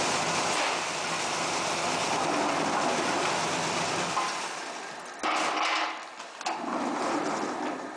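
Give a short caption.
De-icing rock salt pouring from a bagging machine's spout into a plastic sack.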